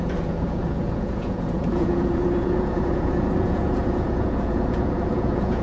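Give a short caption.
Scania double-decker bus engine and drivetrain heard from inside the lower deck while driving, the engine note rising and falling as it changes gear.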